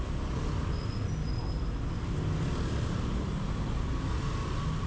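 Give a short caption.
Steady road noise from a motorbike riding through city traffic: the bike's engine and the surrounding cars and buses running together in a continuous, heavy low rumble.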